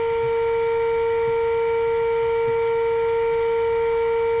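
Steady test tone with overtones from the AWA 586MA valve radio's speaker. It is the signal generator's modulation tone, received as the generator is tuned to the radio's intermediate frequency of about 455 kHz for peak output.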